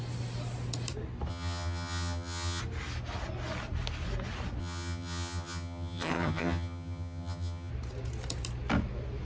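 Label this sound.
plastic packaging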